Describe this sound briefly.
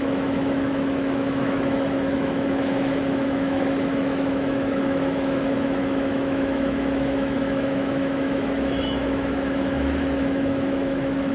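Steady machinery drone on an airport apron beside a parked airliner, a constant low hum over a rushing bed, with fainter low rumbles coming and going.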